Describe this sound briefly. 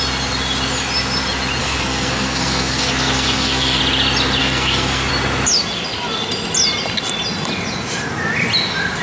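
Songbirds chirping and whistling around a pond.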